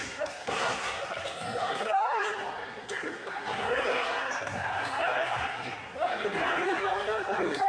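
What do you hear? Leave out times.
Basketball game sounds in a large gym: a ball bouncing on the court under a steady mix of indistinct voices shouting and talking.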